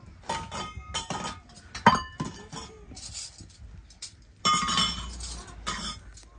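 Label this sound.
dishes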